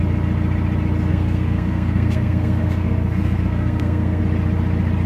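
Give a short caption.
A narrowboat's inboard diesel engine running steadily, a constant low drone.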